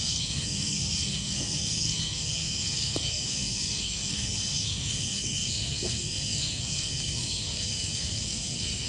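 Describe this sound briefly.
Night-time insects calling.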